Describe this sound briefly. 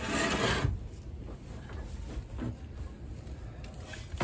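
Shovel scraping and scooping soiled pine shavings off a wooden coop floor, in three noisy strokes.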